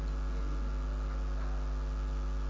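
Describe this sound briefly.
Steady electrical mains hum with a stack of overtones, carried on the recording microphone.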